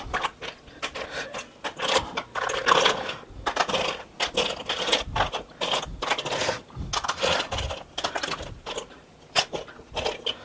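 Mussel shells clicking and rattling against each other and a stainless steel bowl as they are scooped out by hand and dropped into a pot of tomato broth: an irregular run of many small clicks.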